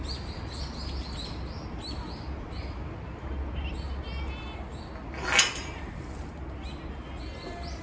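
Small birds chirping repeatedly, with a couple of short rapid trills, over a steady low rumble. About five seconds in there is a single loud, brief rushing hiss, the loudest sound here.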